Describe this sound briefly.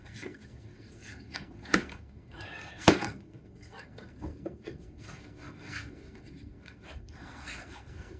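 Challenge Strada tubeless road tyre being pushed by hand onto a carbon rim, with rubber rubbing and scraping against the rim as the bead goes on tight. A few sharp clicks come through.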